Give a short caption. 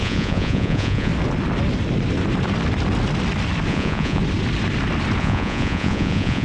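Wind buffeting the microphone of a camera mounted on a moving fat-tire electric bike: a loud, steady, low rumble that rises and falls a little, with the ride's tyre noise on the snowy road mixed in.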